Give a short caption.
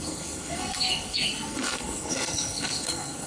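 Small birds chirping in the background.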